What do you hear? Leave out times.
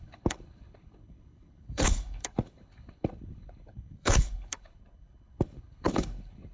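Single rifle shots from military service rifles on a firing range, fired one at a time at an unhurried pace.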